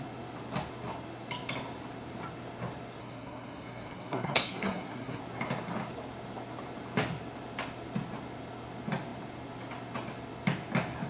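Irregular metallic clicks and clinks of an open-end wrench on the brass quick-connect fittings of a mini-split outdoor unit as the refrigerant line-set nuts are turned down, over a steady low hum. The sharpest clink comes about four and a half seconds in.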